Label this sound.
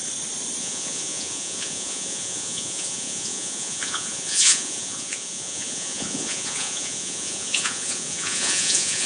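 water tap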